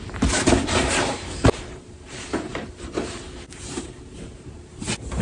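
Red fabric ornament storage boxes and their cardboard dividers being handled and fitted together: rustling and scraping of fabric and card, with one sharp knock about a second in.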